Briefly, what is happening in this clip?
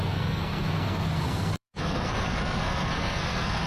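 Steady drone of a boat's engine under way, with the rush of water in its wake.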